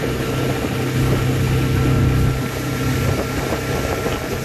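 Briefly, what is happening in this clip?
Motorboat running at steady cruising speed: a constant engine drone with water rushing along the hull and wind buffeting the microphone.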